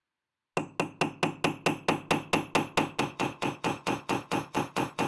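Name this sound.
hammer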